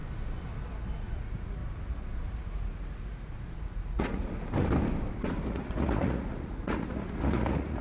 Kaohsiung City, Taiwan - Fireworks sound
Fireworks sound, Traffic Sound, In the parking lot
Sony PCM D50+ Soundman OKM II